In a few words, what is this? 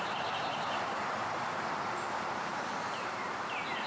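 bird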